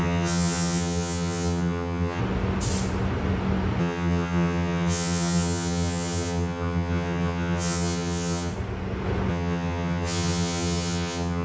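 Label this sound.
spray gun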